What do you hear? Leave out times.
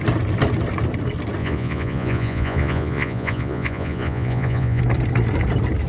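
Electric trike towing a small camper trailer along a dirt and gravel track: a steady mechanical whirr and rattle, with a low hum that comes and goes and the tyres crunching over the ground.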